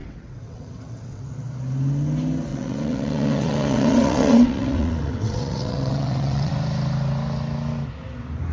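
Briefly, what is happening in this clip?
Cars accelerating away one after another.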